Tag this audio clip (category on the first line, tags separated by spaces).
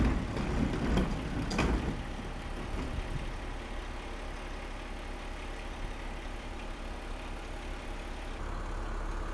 Soundscapes > Urban
Gabrbage-Truck Heavy-Equipment Trash